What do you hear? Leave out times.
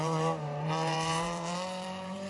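Hillclimb race cars, BMW 3 Series saloons among them, driven hard through hairpins: engines revving up and dropping back over and over, with tyre squeal as the cars slide.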